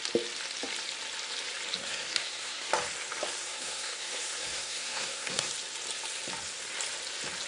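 Sliced onions and chopped garlic sizzling in hot oil in a stainless steel pot, with a steady hiss. A wooden spoon stirs them, scraping and knocking against the pot a few times.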